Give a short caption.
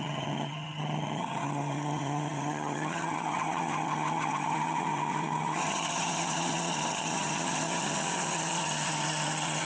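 Chevrolet diesel pickup at full throttle pulling a sled in a truck pull. The engine revs up at the launch and runs loud.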